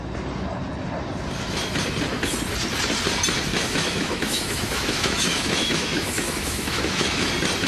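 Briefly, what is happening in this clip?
HO-scale model coal train passing.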